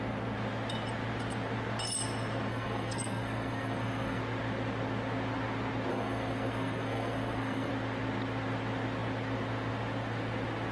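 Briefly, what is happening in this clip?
A few light metallic clinks with a brief high ring as retaining rings are fitted into the groove of a pump casing.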